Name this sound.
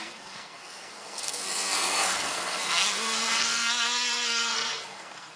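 ATV engine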